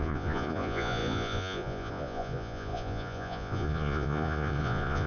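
Muffled water trickling and gurgling around an underwater camera, with scuba regulator bubbles.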